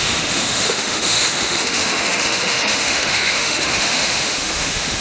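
Shallow ocean surf washing in and foaming around the legs: a steady, loud rush of breaking water.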